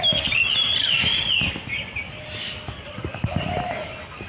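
Small birds chirping and twittering, with a short high call repeating every half second or so. A single sharp click about three and a half seconds in.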